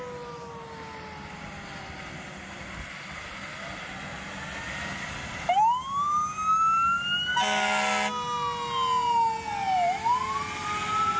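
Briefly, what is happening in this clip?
Sirens of Rosenbauer Commander fire trucks responding to a call.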